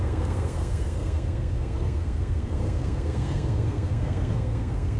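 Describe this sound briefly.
Norfolk Southern diesel freight locomotives and a double-stack intermodal train rolling past on the rails, with a heavy low rumble and rail clatter.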